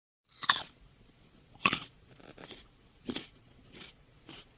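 A child biting into and chewing a slice of watermelon: a string of crisp, wet crunches about once a second, the sharpest about two and three seconds in.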